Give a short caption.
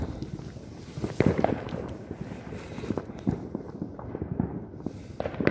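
Fireworks and firecrackers going off all around in a dense, irregular crackle of pops and bangs.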